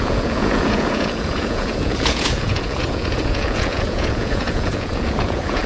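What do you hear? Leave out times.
Mountain bike rolling fast over a rough dirt trail, recorded by the rider's action camera: steady tyre roar on dirt and wind rushing over the microphone, with occasional knocks and rattles from the bike over bumps.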